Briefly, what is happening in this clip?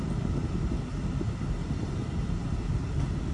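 Steady low road and engine rumble of a car driving at moderate speed, heard from inside the cabin.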